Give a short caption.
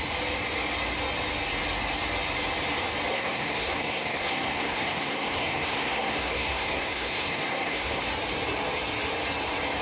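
Large horizontal band sawmill cutting lengthwise through a giant log: a steady, unbroken noise of the blade running through the wood, with a few faint steady tones from the mill's motors and wheels.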